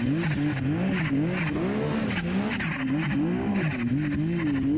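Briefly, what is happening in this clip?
2018 Arctic Cat King Cat snowmobile's two-stroke engine, fitted with a Precision EFI 290 hp kit, revving up and down continually under throttle while riding through deep powder.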